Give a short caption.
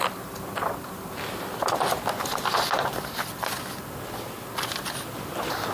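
Scattered soft clicks and rustles of paper being handled, with footsteps.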